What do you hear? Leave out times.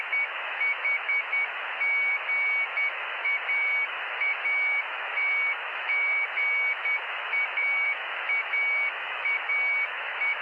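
Morse code (CW) telemetry beacon from the Jugnu CubeSat heard through a radio receiver. A single steady high tone keys on and off in dots and dashes, spelling the satellite's name and telemetry, over loud, steady receiver hiss. It starts a moment in, out of silence.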